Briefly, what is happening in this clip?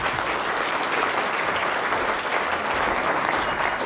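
Audience applauding.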